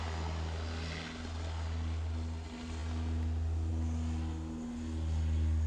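ATR 72 twin-turboprop airliner at take-off power on its take-off roll: a loud, deep propeller drone with a steady pitched hum above it, swelling and dipping every second or two.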